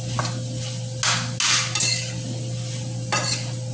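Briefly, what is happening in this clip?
Metal spoon stirring sautéed bitter melon in a stainless steel frying pan.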